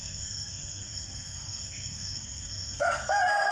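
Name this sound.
rooster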